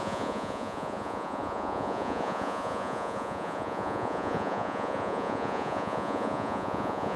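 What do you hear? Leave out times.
Steady road traffic noise as cars and a truck pass on a highway, a continuous rushing sound with no pauses.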